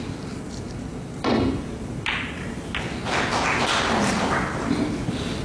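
Snooker cue tip striking the cue ball with a sharp click, then a sharper click of the cue ball hitting an object ball under a second later and a fainter knock after it. A couple of seconds of soft noise follow.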